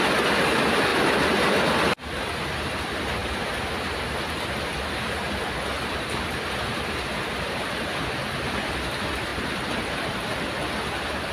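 Steady rain falling on the surface of a fishing pond, an even hiss. It drops in level at a cut about two seconds in and stops for an instant near the end.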